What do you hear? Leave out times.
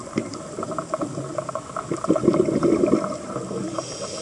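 Underwater ambience: bubbling and crackling with many small ticks.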